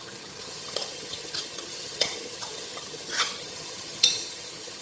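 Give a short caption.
Black chickpeas and masala sizzling in oil in a pressure cooker.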